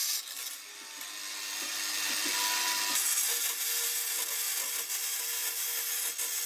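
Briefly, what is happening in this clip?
Vertical band saw cutting sheet steel: a steady, loud hiss and whine of the blade in the metal.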